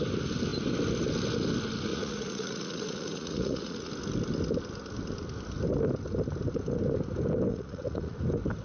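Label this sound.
model aircraft engine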